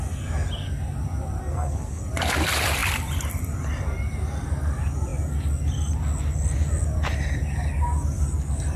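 A single splash in the river water close to the bank, about two and a half seconds in, over a steady low rumble.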